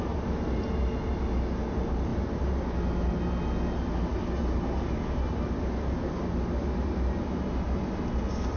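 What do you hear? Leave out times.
Steady low hum of room background noise, like a fan or air conditioner.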